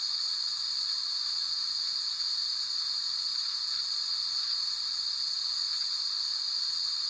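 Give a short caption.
Steady, unchanging white noise: a constant high-pitched hiss with no low rumble, played as a continuous sleep sound for a baby.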